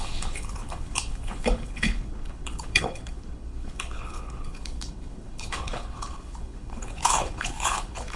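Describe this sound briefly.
Close-miked eating: a person biting and chewing crispy fried chicken, a continuous irregular run of crunches and crackles.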